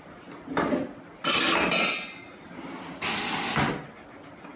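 Pots and pans clattering and scraping as they are rummaged through and pulled out of a low kitchen cabinet: three bursts, about a second in, at about one and a half seconds (the loudest) and a little after three seconds.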